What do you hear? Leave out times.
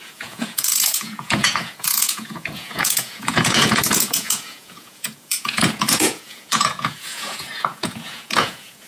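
Irregular metallic clicks and scrapes of a screwdriver and loose parts as a Poulan 1800 Woodshark chainsaw engine is taken apart.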